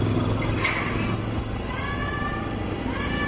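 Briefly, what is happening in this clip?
Several short, high, slightly rising calls from long-tailed macaques, a few in a row, with brief hissy rushes between them, over a steady low hum.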